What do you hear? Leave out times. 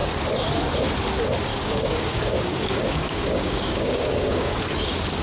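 Construction site noise.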